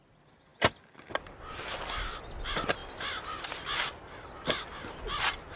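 A sharp click about half a second in, then crows cawing: a run of harsh, repeated calls.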